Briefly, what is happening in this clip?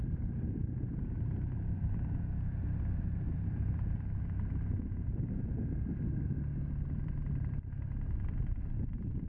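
Can-Am Commander 1000's V-twin engine running steadily at about 3,500 rpm, heard from the cab as the side-by-side drives along a gravel road.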